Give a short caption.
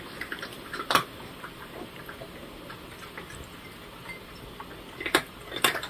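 Cats eating from food bowls.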